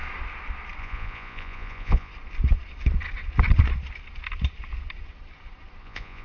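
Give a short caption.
Mountain bike ridden fast down a leaf-strewn dirt singletrack: a steady hiss of tyres over dry leaves and dirt, with frequent deep thumps and knocks as the bike and the camera on it jolt over bumps.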